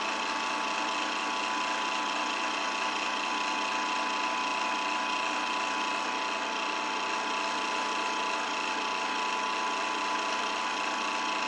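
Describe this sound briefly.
8mm film projector running steadily, its mechanism making a rapid, even mechanical whirr with a steady whine.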